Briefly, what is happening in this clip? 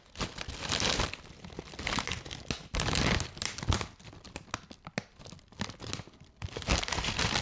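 Crunchips crisp bag of metallised plastic foil crinkling as it is handled.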